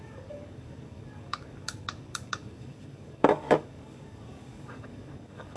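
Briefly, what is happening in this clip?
Small plastic clicks from handling and pressing the buttons of a handheld remote control for switchable smart-glass film, which switches the glass from clear to frosted. About seven light clicks come first.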